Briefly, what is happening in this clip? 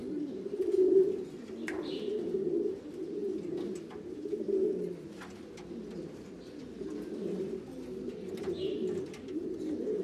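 Buchón Gaditano pouter pigeons cooing, several at once, so the low rolling coos overlap into an unbroken, rising and falling murmur. A few faint sharp clicks come through over it.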